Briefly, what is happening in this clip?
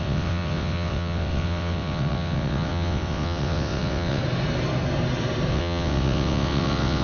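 Steady low rumble of a car rolling slowly in traffic, heard from inside the cabin, mixed with a Maryland State Police AgustaWestland AW139 helicopter idling on the ground with its rotors turning.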